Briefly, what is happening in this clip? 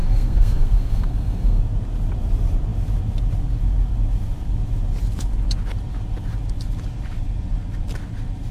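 Ford EcoSport driving on a snowy, icy road, heard from inside the cabin: a steady low rumble of engine and tyres, with a few sharp ticks scattered through it. The rumble eases off gradually.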